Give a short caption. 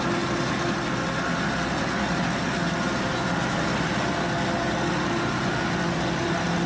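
Diesel engine of heavy farm machinery running steadily.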